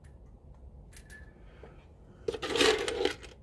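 Small metal washers clicking as they are handled, with a loud jingling rattle of loose hardware lasting under a second about two and a half seconds in.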